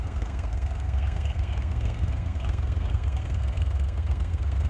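Engine of a vintage steel-wheeled tractor running steadily with a low, rapid pulsing as it drives past, with faint crowd talk.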